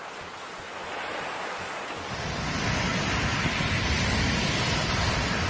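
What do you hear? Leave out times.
Ocean surf breaking and washing up a sandy beach in repeated surges.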